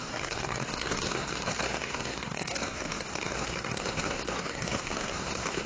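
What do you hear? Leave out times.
Aladdin's Cave ground fountain firework spraying sparks with a steady hiss and fine crackle.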